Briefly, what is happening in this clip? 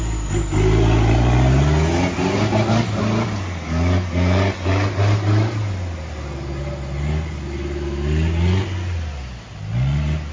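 Off-road 4x4 engine revving again and again.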